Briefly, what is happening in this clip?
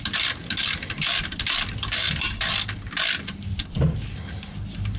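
Hand ratchet clicking in quick runs, with short pauses, as a socket on an extension backs out oil pan bolts.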